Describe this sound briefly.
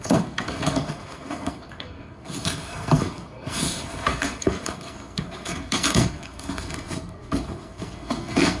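Cardboard parcel box being cut open with scissors and handled: an irregular run of snips, rustles and knocks as packing tape is cut and the box flaps are pulled open.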